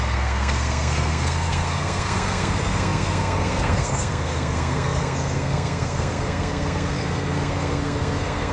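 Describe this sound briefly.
Caterpillar D7G bulldozer's six-cylinder diesel engine running hard under load as the dozer pushes earth and rock, with scattered knocks and clanks from the steel tracks and stones.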